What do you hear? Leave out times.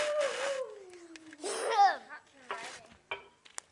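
A young boy's voice making wordless sounds.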